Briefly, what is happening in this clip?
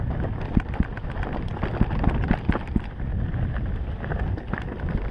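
Mountain bike rolling fast down a dirt trail: tyres crunching over dirt, stones and dry leaves, the bike rattling and knocking over bumps, with wind buffeting the microphone.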